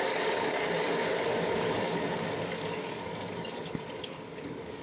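Tamarind water poured from a glass bowl into a pressure cooker of fried carrot slices: a steady trickle and splash that thins out and fades toward the end as the bowl empties.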